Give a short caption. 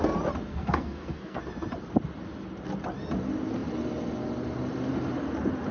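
Ford F-350 pickup plowing snow: the engine runs steadily while the plow scrapes snow across the pavement.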